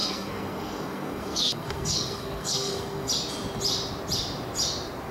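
A small bird chirping, a short high call repeated about twice a second.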